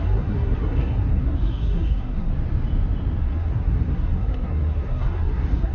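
Steady rumble of dense road traffic, engine noise heavy in the low end, with faint higher tones mixed in.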